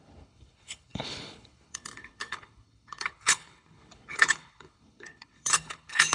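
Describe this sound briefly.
Steel clutch plates and friction discs of an International 966 hydraulic PTO clutch pack clinking against each other and the clutch drum as they are handled and stacked in. Many separate sharp metal clinks, some ringing briefly.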